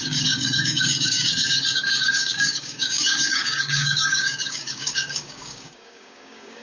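Wire whisk beating a liquid mixture in an aluminium saucepan: a fast, steady scraping rattle of the wires against the metal pan. It stops about five and a half seconds in.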